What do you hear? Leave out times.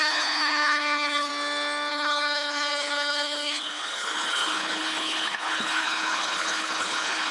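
Woodworking power tool running steadily.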